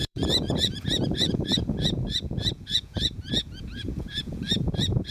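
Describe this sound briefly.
Common kestrel nestlings calling.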